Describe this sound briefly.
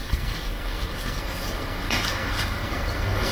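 Light clicks of fingers handling the knobs of a small Bluetooth amplifier board, over a low steady hum.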